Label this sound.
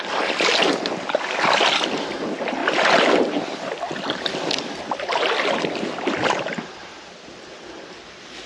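wading water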